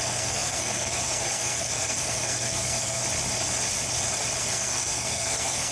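Corded electric drill running steadily, spinning a cylinder hone inside the aluminum bore of a Briggs & Stratton 5 HP flathead block, grinding off the glazing and scoring on the cylinder wall.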